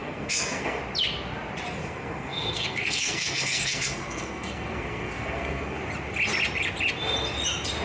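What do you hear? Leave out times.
Cockatiels chirping.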